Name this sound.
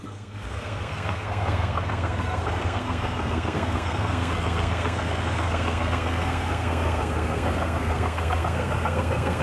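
heavy machinery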